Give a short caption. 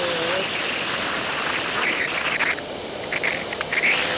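Skis or a snowboard sliding and carving fast on groomed, tracked snow: a steady scraping hiss that grows louder as speed picks up, with uneven surges as the edges bite into turns.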